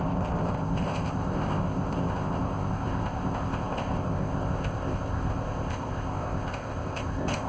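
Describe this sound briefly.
Scania DC09 five-cylinder diesel engine and hub-reduction rear axle of an articulated city bus, heard from inside the passenger cabin: a steady low drone with a faint gear whine.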